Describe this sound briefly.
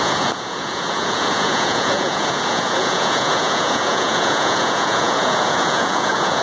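Steady rushing roar of Jog Falls, its water plunging down the gorge.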